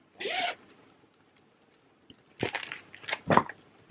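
A short breathy sound about half a second in, then a brief run of rustling and crinkling from hand-knitting and yarn being handled, as a project is set down and the next one picked up.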